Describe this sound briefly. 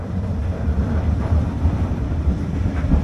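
Electric passenger train rolling into a station platform on the next track, a steady low rumble with scattered rail clicks.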